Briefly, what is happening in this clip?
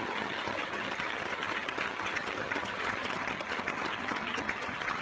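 Audience applauding steadily at the close of a performance, a dense patter of many hands clapping.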